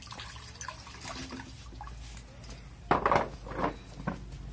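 Water poured from a plastic jug and splashing as a metal plate is rinsed and rubbed by hand, with a louder spell of splashing about two and a half seconds in.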